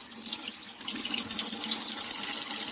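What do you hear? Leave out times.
Kitchen faucet running into a stainless steel sink.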